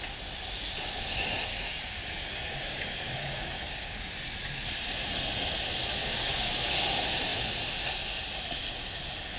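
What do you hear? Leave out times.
Small, gentle ocean waves washing up on a sandy beach.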